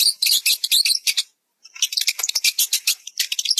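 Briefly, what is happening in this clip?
Rats gnawing and chewing food, heard as rapid crisp clicking in short bursts with gaps of silence between.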